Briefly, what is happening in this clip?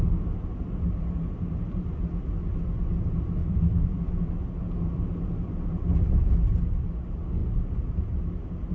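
Car driving along a road, heard from inside the cabin.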